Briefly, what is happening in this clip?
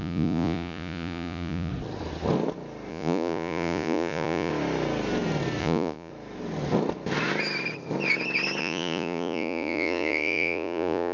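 Mercedes-Benz CLS 63 AMG's twin-turbo V8 held at high revs while the car drifts.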